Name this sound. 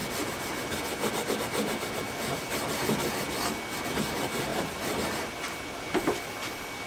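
cloth rubbing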